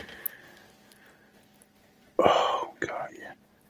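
A man whispering under his breath, in short breathy bursts about two and a half seconds in, after a brief sound at the very start.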